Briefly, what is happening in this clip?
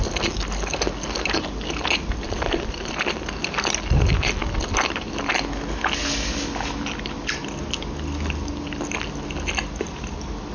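A person biting into and chewing a fried, breadcrumb-coated sushi roll, with many small irregular crackles and clicks of chewing.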